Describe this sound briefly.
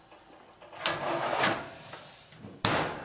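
Heavy cast-iron lid set down onto a cast-iron roasting pan on a gas grill grate, with clinks and scraping of iron on iron.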